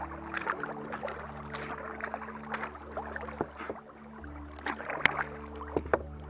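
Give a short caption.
Water rushing and splashing along the hull of a Perception Conduit 13 kayak being paddled, with irregular sharp splashes and drips from the paddle.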